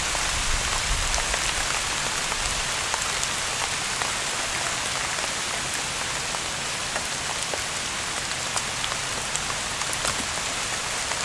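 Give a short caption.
Light rain falling on a river surface: a steady patter of small drops.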